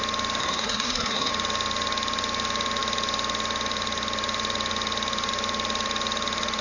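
Home movie film projector running: a steady mechanical whir with a constant hum and a high, even tone, unchanging throughout.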